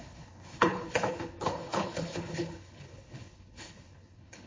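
A burst of clattering knocks with short ringing tones, starting sharply about a second in and lasting about two seconds, like hard objects being handled and set down.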